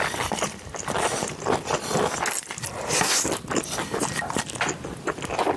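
Close-miked eating of jjolmyeon, chewy Korean noodles mixed with raw vegetables: wet mouth clicks, slurping and crunching chews, with a longer, noisier slurp about two and a half seconds in.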